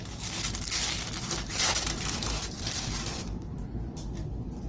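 Foil wrapper of a 2012 Panini Golden Age trading-card pack being torn open and crinkled by hand, with crackling for about four seconds before it goes quieter.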